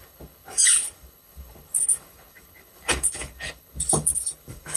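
Small dog playing with plush toys: one short, high squeak about half a second in, then scuffling and light knocks as it moves about with a toy.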